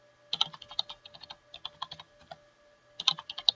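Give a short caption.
Computer keyboard being typed on in several short runs of keystrokes with brief pauses between them, as passwords are entered.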